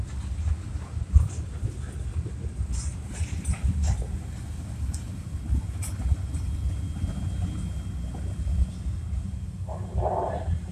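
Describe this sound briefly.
Freight train's cars rolling past at close range: a steady, uneven low rumble with scattered sharp metallic clicks.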